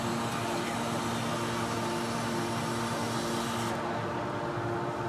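Hydraulic power unit of a 500-ton automatic scrap metal baler running steadily: an even machine hum with several constant tones and a hiss. About three and a half seconds in, the hiss and one tone drop away while the hum goes on.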